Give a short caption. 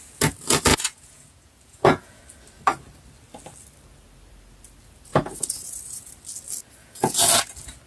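Raw onion being cut with a knife on a wooden cutting board and its layers pulled apart by hand. Irregular crisp cuts and crackly tearing sounds come singly and in quick clusters, with short pauses between them.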